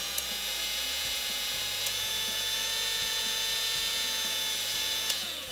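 Countertop blender motor running steadily with a high whine, blending avocado and milk in its jar; about four and a half seconds in it is switched off and the whine falls in pitch as the motor spins down.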